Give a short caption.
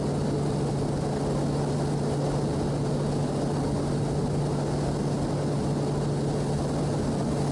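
Sport motorcycle engine running at a steady cruise under heavy wind noise on the microphone.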